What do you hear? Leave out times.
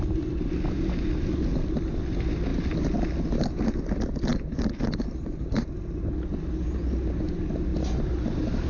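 Motorcycle engine running steadily while riding, with wind buffeting the microphone and occasional knocks.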